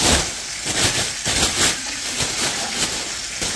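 Plastic bag rustling in repeated swishes, about one to two a second, as a pork chop is shaken in flour inside it to dredge it.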